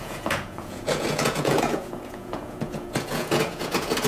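A utility knife cutting through packing tape on a cardboard shipping box, in short irregular scratching and scraping strokes with a few clicks.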